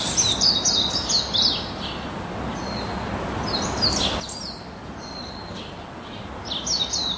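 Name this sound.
bird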